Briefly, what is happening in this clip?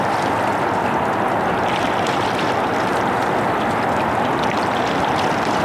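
Tennessee River water flowing in a steady, even rush, with faint brief splashes now and then.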